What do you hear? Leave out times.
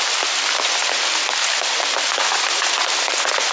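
Steady rain falling: a constant hiss with many sharp individual drops ticking close by.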